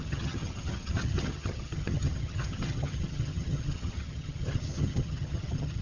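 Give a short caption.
Mountain bike descending a rough dirt and rock trail: a continuous low rumble of tyres and wind on the microphone, with frequent sharp clicks and rattles from the bike over bumps.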